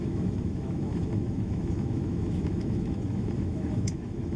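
Steady low rumble of a jet airliner's cabin during the climb after takeoff: engine and airflow noise heard from a window seat. A single short click about three and a half seconds in.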